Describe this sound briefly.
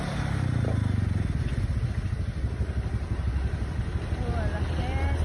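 Motor scooter engine running as the scooter rides up the lane, getting louder as it comes closer.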